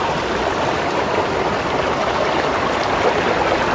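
Shallow rocky forest stream flowing over stones: a steady, even rush of water.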